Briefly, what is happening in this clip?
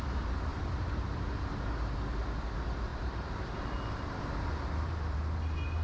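Busy city street traffic: cars and taxis passing close by as a steady low rumble.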